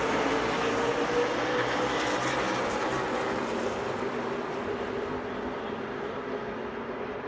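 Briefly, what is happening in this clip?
A pack of NASCAR Cup Series stock cars with V8 engines running on the oval.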